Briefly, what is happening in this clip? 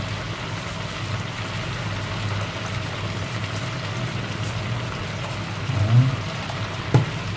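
Large freshwater shrimp sizzling steadily in hot oil in a stainless steel frying pan after being seasoned with salt and stock powder.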